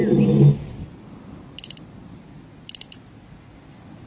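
Close-miked crisp clicks in two quick bursts of several taps each, about a second apart, with a slight high ring. They follow a short low hum-like voice sound at the start.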